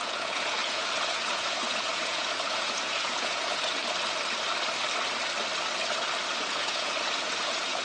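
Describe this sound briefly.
Water running and splashing steadily in a backyard water feature, an even rushing sound that never changes.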